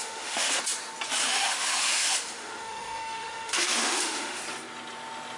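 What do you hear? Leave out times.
Metal sheet pan clattering and scraping as it is handled and slid onto the oven rack.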